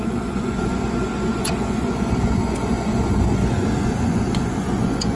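Gas furnace firing: burners lit and the draft inducer running, a steady rumbling hum with a faint high whine and a few light ticks. The furnace lights and runs, with the pressure switch under suspicion for its earlier lockouts.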